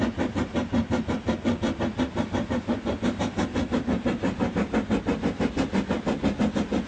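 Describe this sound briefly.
Steam locomotive hauling a train, its exhaust beating in a steady, rapid rhythm.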